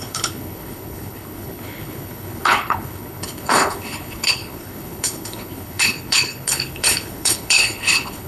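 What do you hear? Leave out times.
Metal spoon clinking and scraping against small bowls, a glass mixing bowl among them, as butter is spooned onto brown sugar. A few separate clinks.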